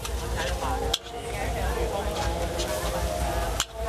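Metal spatula scraping and clicking against a wok while noodles, prawns and egg are stir-fried in hot oil, with steady sizzling.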